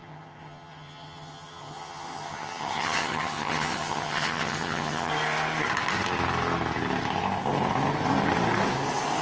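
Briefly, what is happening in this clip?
Mitsubishi Lancer Evolution rally car's turbocharged four-cylinder engine revving hard, its pitch rising and falling again and again with gear changes and lifts through the corners.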